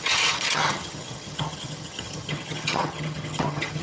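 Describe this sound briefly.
Wooden edge burnisher rubbed along the edge of a vegetable-tanned leather strap: about ten faint, short rubbing strokes, the first few loudest.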